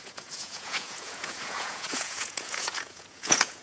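Rustling and crunching of nylon gear and dry leaf litter as a military ALICE backpack is taken off and set down on the forest floor, with one brief, louder crunch about three and a half seconds in.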